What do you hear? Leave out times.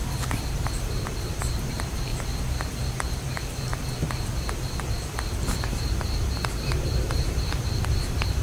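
Baby macaque sucking on another monkey's fur as if nursing.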